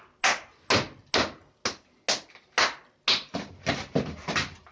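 Two people slapping their hands together in a handshake routine: sharp claps and high-fives about two a second, then a quicker run of lighter slaps near the end.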